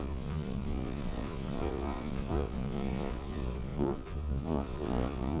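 Honda CRF250RX dirt bike's single-cylinder four-stroke engine being ridden hard, its pitch rising and falling about twice a second as the throttle is worked on and off.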